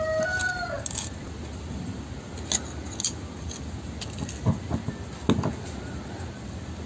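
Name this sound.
rooster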